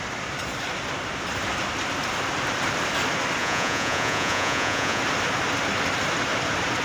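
Pav bhaji bhaji sizzling steadily on a large flat tawa griddle, growing a little louder over the first couple of seconds.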